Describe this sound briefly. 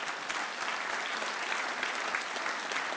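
Audience applauding.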